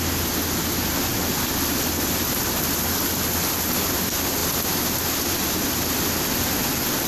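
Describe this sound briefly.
Steady rain falling, with low rumbling of thunder underneath.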